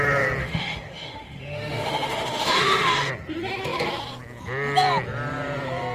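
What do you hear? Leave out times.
A large mob of young sheep bleating, many overlapping calls rising and falling without a break.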